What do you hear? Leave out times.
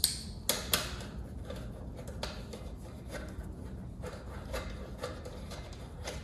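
Small socket wrench with an 8mm socket clicking in quick runs as the rear rack bolts are turned in and tightened.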